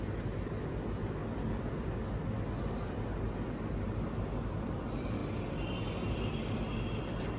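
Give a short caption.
iJooz orange juice vending machine working through its cycle, a steady low running noise with a few faint squeaks.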